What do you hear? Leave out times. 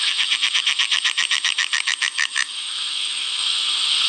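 Peron's tree frog (emerald spotted or cackling tree frog) calling loudly.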